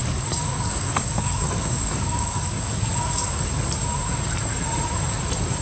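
Steady outdoor background noise with a faint high note repeating about twice a second and a few small ticks.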